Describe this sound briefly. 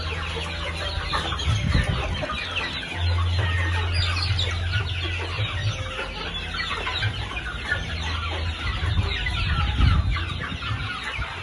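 A large flock of young chickens clucking continuously around a feeder.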